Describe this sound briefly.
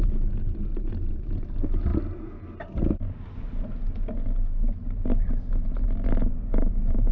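Wind buffeting the microphone of a handlebar-mounted camera on a moving bicycle, a constant low rumble, with irregular rattles and knocks as the bike rolls over bumpy paving.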